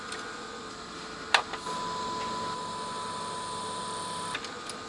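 A sharp click, then a steady 1 kHz sine test tone that sounds for about two and a half seconds and cuts off suddenly: the Technics SU-X502 amplifier passing the signal generator's tone through its video-disc (VDP) input, showing that input works.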